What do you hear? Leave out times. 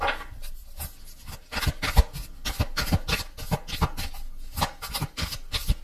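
Tarot cards being handled.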